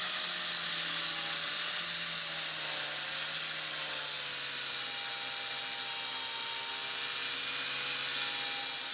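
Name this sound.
angle grinder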